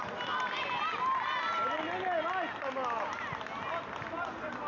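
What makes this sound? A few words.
children shouting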